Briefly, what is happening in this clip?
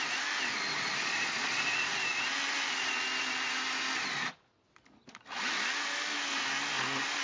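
Parkside PKSA 20-Li B2 20 V cordless electric chainsaw running steadily under load, its chain cutting through a thick log that is at the limit of its 23 cm cutting length.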